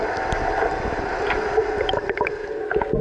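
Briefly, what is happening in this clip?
Underwater hockey play heard from under the water.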